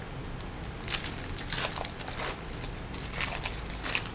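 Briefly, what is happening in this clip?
Trading cards being handled and flipped through by hand.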